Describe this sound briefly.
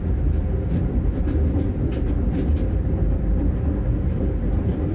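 Siemens ES 64 F4 electric locomotive running on the line, heard from the cab: a steady low rumble of wheels on rail with a steady hum. Scattered sharp clicks and knocks come through now and then.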